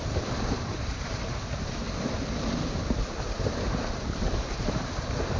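Wind buffeting the microphone of a camera riding on a moving dog sled, over a steady rushing hiss of the sled running along the packed snow trail.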